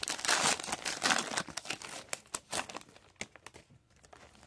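Hockey card pack wrapper being torn open and crinkled by hand, densest for the first second and a half, then dying down to a few scattered crackles.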